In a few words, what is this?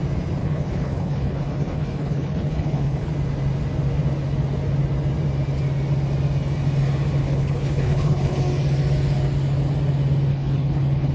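ship engine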